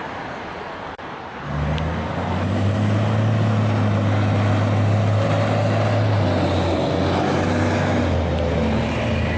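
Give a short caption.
City transit buses on a street: engine and traffic noise, building slowly to a peak with a light whine.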